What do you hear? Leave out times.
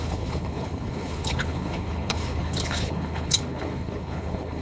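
Car engine idling with a steady low hum, heard inside the cabin, with a man chewing and a few short mouth clicks as he eats.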